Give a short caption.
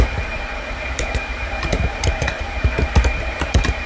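Computer keyboard being typed on: irregular key clicks as a login email and password are entered.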